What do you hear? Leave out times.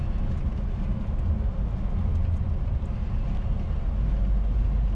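Loaded tractor-trailer truck driving at expressway speed through a road tunnel: a loud, steady mix of engine and tyre noise heard from inside the cab, very noisy in the tunnel.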